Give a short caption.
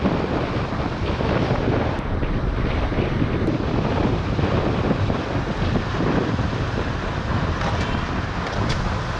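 Wind buffeting the camera microphone: a loud, rough, ever-shifting rumble heaviest in the lows.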